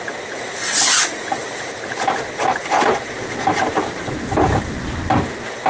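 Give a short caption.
Motorcycle fork leg being worked up into the yoke clamps by hand: scattered sharp metallic knocks and clicks.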